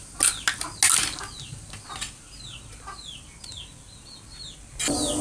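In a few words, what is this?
chick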